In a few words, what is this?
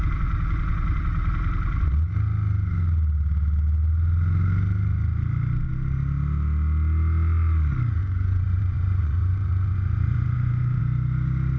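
motorcycle engine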